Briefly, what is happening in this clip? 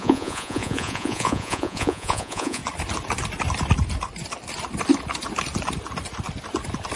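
Icelandic horses' hooves splashing through a shallow stream and clopping on stony ground, an uneven run of hoof knocks over the sound of running water.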